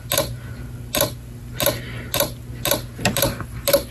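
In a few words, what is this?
plastic clicks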